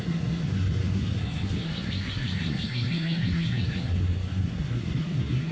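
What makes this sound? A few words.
bird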